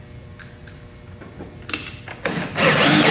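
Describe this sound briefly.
Cordless drill driving metal screws into the steel end panel of a gas forge in several short bursts.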